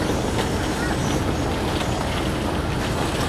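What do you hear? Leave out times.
Amtrak Northeast Regional passenger train standing at the platform.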